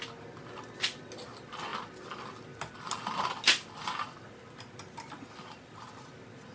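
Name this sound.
brake sensor clip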